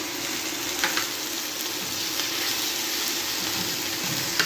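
Chicken breast mini fillets sizzling steadily in hot oil in a frying pan, with a few light clicks of handling.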